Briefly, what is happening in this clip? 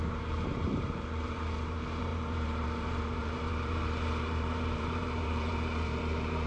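Ventrac 4500Z compact tractor with a KX480 snowblower running steadily while clearing snow.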